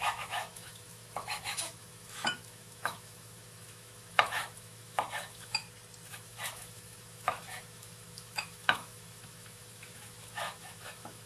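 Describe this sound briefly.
A knife cutting raw chicken breast into cubes on a wooden cutting board.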